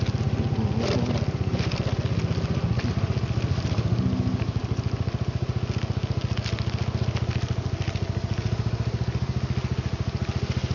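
Motorcycle engine running steadily with a rapid low pulse while riding through heavy rain, over a hiss of rain and wind on the microphone, with scattered sharp ticks.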